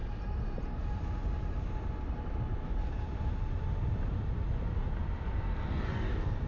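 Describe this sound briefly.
Busy city street traffic heard from a moving bicycle: a steady low rumble of vehicles.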